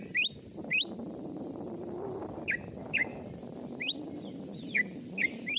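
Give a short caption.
A bird-lure recording of bulbuls calling: yellow-vented bulbul (trucukan) mixed with kutilang emas. It is made up of short, sharp chirps given singly and in quick runs.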